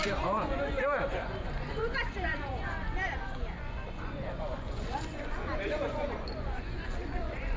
Yangpu Park, Shanghai - Markets
Bazaar at the park entrance plaza, Cries sell vegetables, Traffic Sound, Binaural recording, Zoom H6+ Soundman OKM II
26 November, ~11:00